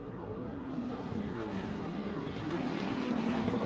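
A pack of bomber-class stock cars running their engines hard around an oval track, a steady blended drone that slowly builds in loudness as the field comes around.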